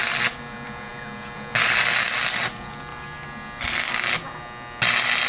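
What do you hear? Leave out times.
Electric arc welder laying short tack welds on a metal tube bed frame.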